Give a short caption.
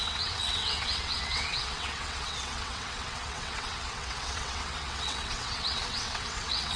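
Steady hiss of countryside rain.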